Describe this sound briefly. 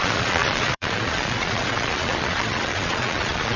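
Steady rain falling, an even hiss of many drops.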